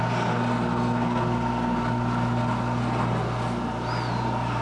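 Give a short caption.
Electric stair-lift motor running steadily with a low, even hum, carrying the chair slowly up the stairs.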